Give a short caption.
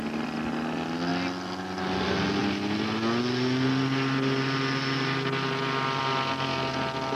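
Radio-controlled model airplane's engine running up for takeoff.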